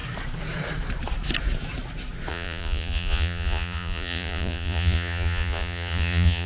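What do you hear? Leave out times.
Footsteps walking through grass, with wind rumbling on the microphone in gusts.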